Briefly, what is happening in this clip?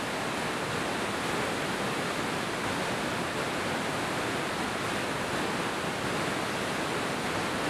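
Steady, unbroken rush of water pouring over a river dam's spillway and down the rapids below.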